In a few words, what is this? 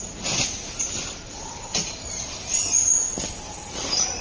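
vegetation clearing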